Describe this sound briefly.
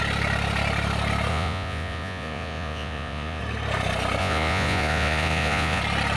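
Eicher tractor's diesel engine running under load as it drags a cage-wheeled cultivator through wet paddy mud.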